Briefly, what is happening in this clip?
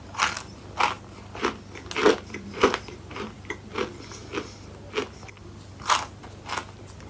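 Chunks of a molded cornstarch block being bitten and chewed.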